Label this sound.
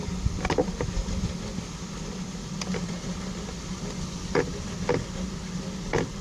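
train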